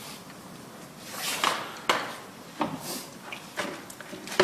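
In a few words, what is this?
floor applicator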